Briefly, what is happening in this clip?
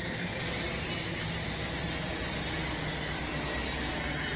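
Metra push-pull commuter train passing at speed.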